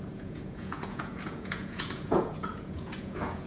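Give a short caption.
A puppy's claws clicking and tapping on a hard floor as it walks about, in scattered light taps.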